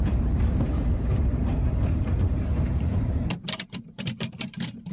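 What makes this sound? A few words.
subway train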